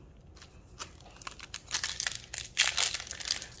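Foil wrapper of a Topps Chrome Star Wars trading-card pack crinkling as it is handled and torn open, starting faintly about a second in and growing louder and denser toward the end.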